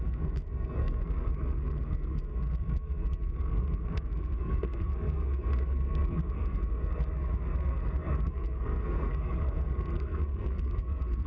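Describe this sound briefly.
Wind buffeting the microphone of a bike-mounted action camera on a road-bike descent: a steady, loud low rumble with scattered small knocks from the road.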